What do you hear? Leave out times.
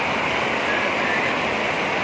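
Heavy rain pouring steadily onto clay-tile roofs, a dense, even hiss.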